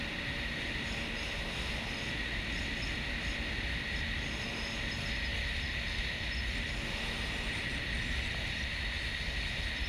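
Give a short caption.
Jet ski engine running steadily with a constant whine.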